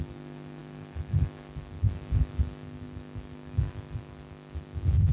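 Steady low electrical hum, with a handful of dull, low, irregular thumps and rubs; the loudest comes near the end.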